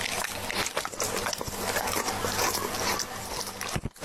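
Doberman pinscher eating off a bamboo plate up close, its chewing and licking making irregular crunching clicks, with a short break about four seconds in.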